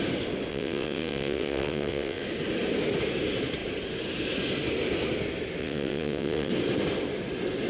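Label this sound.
train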